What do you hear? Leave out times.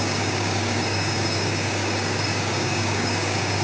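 Steady machine hum and rushing noise, unchanging throughout, with a low hum and a thin constant high-pitched whine.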